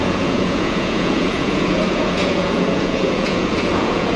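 Steady din of a busy restaurant dining room: many diners talking at once under ventilation noise, with a few faint clicks.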